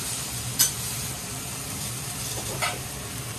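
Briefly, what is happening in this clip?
Okonomiyaki sizzling on a steel teppan griddle under a steady low hum.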